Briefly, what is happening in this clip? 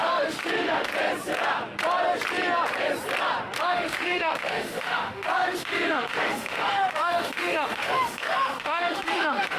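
A crowd of demonstrators shouting a chant together, with many voices overlapping and steady rhythmic clapping throughout.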